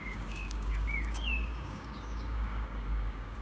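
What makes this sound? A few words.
bird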